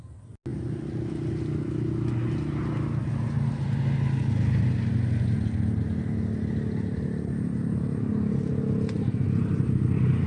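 A motor engine running steadily, starting abruptly about half a second in, with a faint high-pitched pulse repeating about one and a half times a second.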